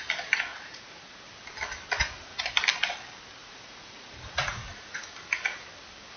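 Computer keyboard typing in several short bursts of keystrokes, with pauses between them.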